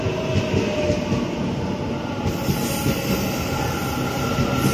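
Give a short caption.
EMU800 electric multiple unit pulling into a station and slowing to a stop, its motors whining in several tones that fall steadily in pitch as it decelerates, over the rumble of the wheels.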